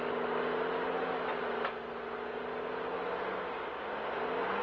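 Super Stock pulling tractor's turbocharged diesel idling with a steady, slightly wavering whine. A single sharp click comes about two seconds in.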